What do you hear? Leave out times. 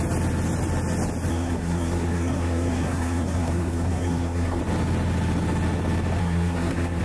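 Passenger boat's engine running steadily at cruising speed, heard on board as a constant low hum.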